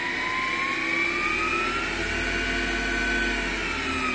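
MX 8x14 variable-speed mini-lathe's motor and spindle running unloaded with no gear train engaged: a high-pitched whine rises as the speed is turned up to nearly 2,900 rpm, holds, then falls near the end as the speed is turned back down. The owner thinks the whine comes from the motor's PWM three-phase controller.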